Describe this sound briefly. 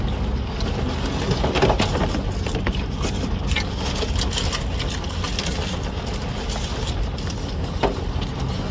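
Steady low rumble of a car interior, with scattered crinkles and clicks of a plastic snack bag being handled.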